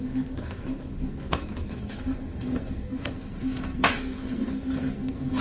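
Cardboard box flaps and packing tape being handled and pulled open: scattered crinkles and scrapes, with sharper rips about one and a half seconds in, about four seconds in and near the end. A steady low hum runs underneath.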